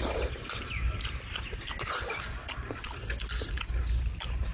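Close-up eating of yellow noodles and fried chicken drumsticks: chewing, with many irregular sharp clicks and the fork working in the metal tray.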